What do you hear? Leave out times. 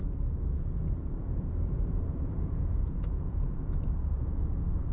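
Cabin noise of a Range Rover Evoque 2.0 Si4 petrol SUV cruising at highway speed: a steady low drone of tyres on the road and the engine.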